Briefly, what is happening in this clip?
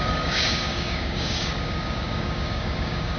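Kansas City Southern diesel locomotives running at low engine speed, a steady pulsing rumble.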